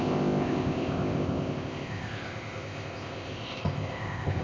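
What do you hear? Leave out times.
Truck engine running while the vehicle drives.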